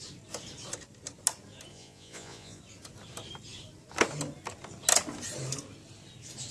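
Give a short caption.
Scattered small plastic and metal clicks and taps from hands fitting the carriage encoder (CR) scale strip into the side frame of an Epson T60 inkjet printer.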